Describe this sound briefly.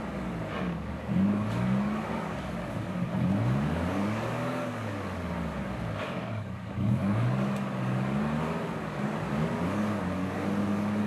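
An off-road 4x4's V6 engine running at a steady idle.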